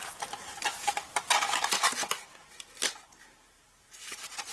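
Thick white cardstock being folded and handled: irregular crackling and rustling, with a cluster of crisp crackles about one and a half seconds in and a single sharp snap about three seconds in.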